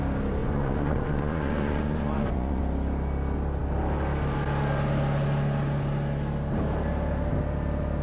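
Side-by-side UTV's engine running steadily under way, over a steady rushing noise; its pitch steps once about two seconds in. The sound cuts off suddenly about a second before the end, leaving only faint quiet sounds.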